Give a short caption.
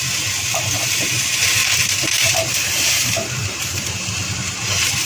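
A metal utensil scrapes and knocks against a non-stick wok as soft, pan-roasted eggplant pieces are turned over.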